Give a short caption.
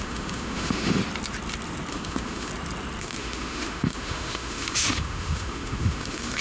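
Boots stepping through deep, loose snow, each foot sinking in; the steps come at an uneven pace.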